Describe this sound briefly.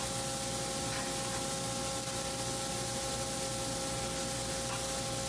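Burger patties sizzling on a gas char-broiler, a steady hiss, over a steady hum of several pitches. A few light clicks as the patties are turned with a metal spatula.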